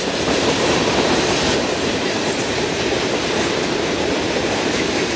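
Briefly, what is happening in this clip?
Freight train cars (boxcars, tank cars and gondolas) rolling steadily past, their steel wheels running over the rails.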